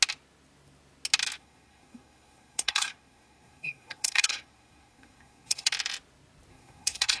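Jeweller's hand-cranked rolling mill being worked to roll a small gold bar: six short bursts of rapid metallic clicking, about one every one and a half seconds.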